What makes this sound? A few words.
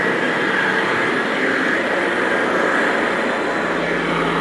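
tractor engine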